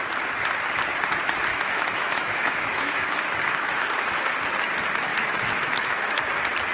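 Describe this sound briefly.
Audience applauding: many people clapping, starting at once and holding steady.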